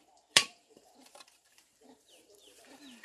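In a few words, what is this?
machete chopping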